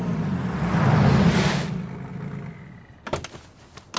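A car passing at speed: a swelling rush of engine and road noise that peaks about a second in and dies away over the next two seconds. A couple of short, sharp clicks near the end.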